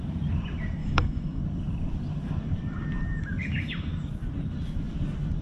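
Wild birds chirping, with a short run of calls about two and a half to three and a half seconds in, over a low background rumble. A single sharp click about a second in is the loudest sound.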